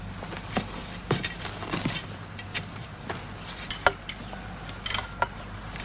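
Sparse light clicks and small metallic clinks from a red-and-white surveyor's ranging pole being handled in its metal tripod stand.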